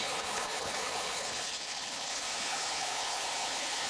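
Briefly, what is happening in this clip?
Steam locomotive running slowly past with steam hissing.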